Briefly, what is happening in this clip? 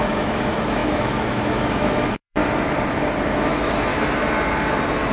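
IMA BIMA 810 CNC woodworking machining centre running steadily: a loud, even spindle and dust-extraction noise with a faint whine as it machines a wood panel.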